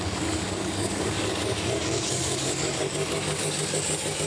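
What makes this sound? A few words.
tractor engine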